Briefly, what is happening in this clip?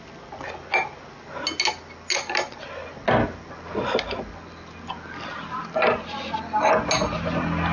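Ring spanner working the terminal nut on a starter motor's solenoid, tightening it down on a wire loop: a scatter of sharp, irregular clicks and taps.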